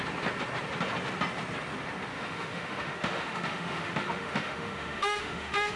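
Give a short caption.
Hunslet Austerity 0-6-0 steam locomotive approaching and passing under steam.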